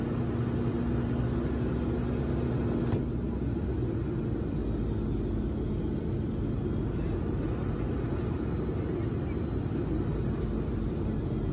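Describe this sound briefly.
Cabin noise inside a Boeing 717 on its approach: a steady rumble of airflow and the rear-mounted Rolls-Royce BR715 engines, with a faint wavering high whine.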